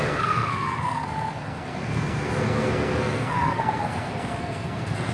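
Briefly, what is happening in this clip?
Mercedes-Benz 1721 bus's turbo-diesel engine running under way, heard from inside the cabin, its turbocharger fitted with a 'pente' modification that makes it whistle.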